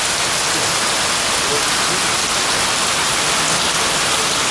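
Heavy rain pouring down steadily, a dense even hiss.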